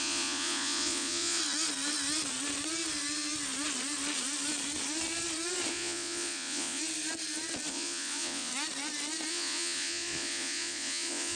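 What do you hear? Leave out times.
Small petrol engine of lawn-care equipment running under load through tall grass, its pitch wavering up and down.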